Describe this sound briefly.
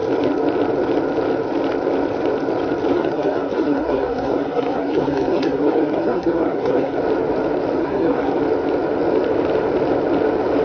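Steady rushing of wind and tyre noise picked up by a camera mounted low on a bicycle while riding along a road.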